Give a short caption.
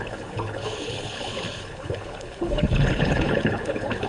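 Scuba diver breathing through a regulator underwater: a hissing inhale alternates with a gurgling burst of exhaled bubbles, about five breaths in a slow, even rhythm.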